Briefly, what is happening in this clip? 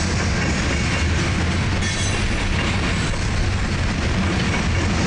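Freight train of covered grain hopper cars rolling past close by: a loud, steady rumble with the clatter of steel wheels on the rails.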